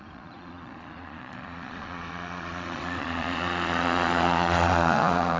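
A car passing close by: its engine hum and tyre noise grow steadily louder, peak about five seconds in, then begin to fade.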